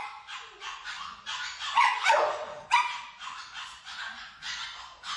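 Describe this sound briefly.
A dog barking and yipping over and over in short, high calls that bend in pitch.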